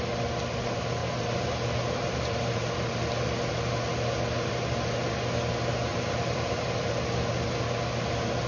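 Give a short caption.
A steady low mechanical hum, as from a motor running.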